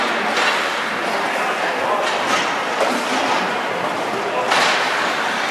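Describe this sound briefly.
Ice rink ambience in a large echoing arena: indistinct spectators' and players' voices, with a few sharp knocks.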